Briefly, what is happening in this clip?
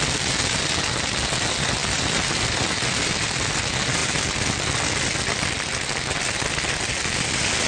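String firecrackers going off in a dense, unbroken crackle of rapid small bangs.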